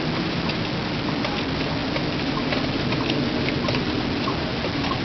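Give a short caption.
Hornby Class 06 model diesel shunter running with tank wagons: a faint, steady motor hum with a regular run of small ticks from the wheels on the track.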